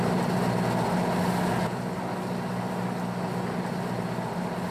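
Boat engine running at a steady speed, a low even hum over wind and sea noise; the hum drops a little in level about two seconds in.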